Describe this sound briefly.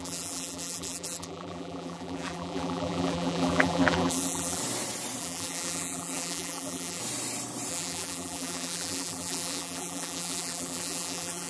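Small spray gun hissing steadily as it sprays water-based primer onto a plastic model car body.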